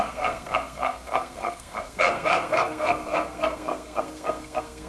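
A man laughing hard in rapid, rhythmic 'ha' bursts, about four a second, breaking off briefly about two seconds in, then starting again and tapering off near the end.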